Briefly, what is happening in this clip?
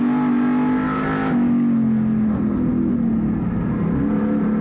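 Street stock race car's engine at racing speed, heard from inside the cockpit.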